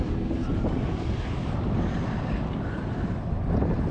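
Steady wind rumbling on the microphone over a choppy lake, with waves slapping the boat.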